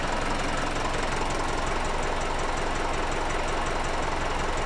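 Deutz Intrac 2003 tractor's air-cooled diesel engine running steadily with an even low chugging beat as the tractor moves off slowly.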